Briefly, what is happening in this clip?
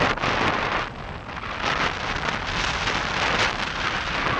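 Loud wind rushing over the microphone of a camera mounted on a hang glider wing in flight, gusting up and down. A faint wavering whistle drifts in and out.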